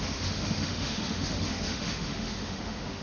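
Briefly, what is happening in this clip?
Intermodal freight cars rolling past on the rails, wheels clattering with brief high wheel squeals.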